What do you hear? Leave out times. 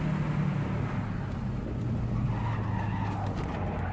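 Car engine running steadily as it drives through a tunnel, its note slowly dropping.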